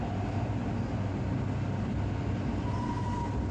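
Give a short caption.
MTR East Rail Line mid-life refurbished electric train: door-closing warning beeps.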